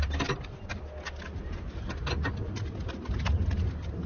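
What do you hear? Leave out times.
Metallic clicks and knocks of a long wheel-nut bar wrench being worked on a lorry's wheel nuts, coming irregularly, over a low rumble.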